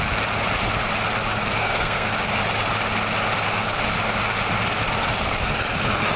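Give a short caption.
Sikorsky S-76 helicopter running on the ground with its main rotor turning, the turbine engines giving a steady high whine over the rotor's hum.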